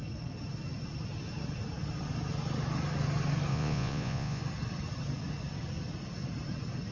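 Low engine rumble of a passing motor vehicle, growing louder near the middle and then fading.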